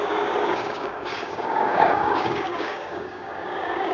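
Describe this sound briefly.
Remote-control toy car's small electric motor running and its plastic wheels rolling over a tile floor.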